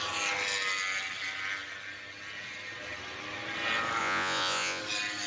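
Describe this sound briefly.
Grand Prix racing motorcycles passing one after another, their engines swelling and gliding up and down in pitch as they brake, change gear and accelerate through a corner.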